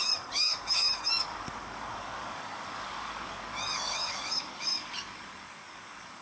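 Juvenile grey butcherbirds calling: short, squawky notes that rise and fall, repeated a few times half a second in two bouts, one at the start and another about three and a half seconds in.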